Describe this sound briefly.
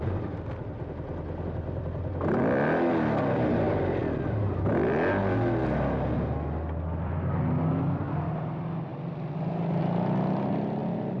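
Car and motorcycle engines running as vehicles drive across a grass field.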